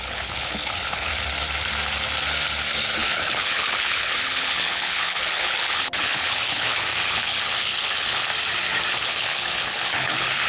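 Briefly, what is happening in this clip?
Onions, green chilies and curry leaves frying in hot oil in a clay pot, a steady sizzle, stirred and scraped with a wooden spoon.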